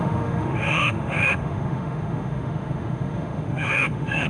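Baby long-tailed macaque crying: short, high pitched calls in two pairs, about a second in and again about four seconds in, over a steady low rumble of road traffic.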